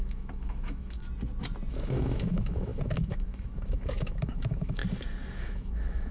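Scattered light metallic clicks and clinks as a magnetic pickup tool fishes for a small dropped part around the base of a Hurst shifter.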